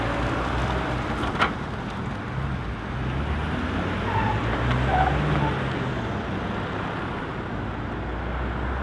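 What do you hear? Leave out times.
Diesel engines of heavy semi-trailer trucks running as they drive slowly past and turn, with tyre and road noise.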